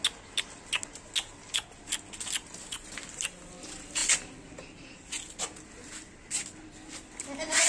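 A goat kid gives one short bleat near the end. Before it comes a string of sharp, irregular clicks, about two a second at first and sparser later.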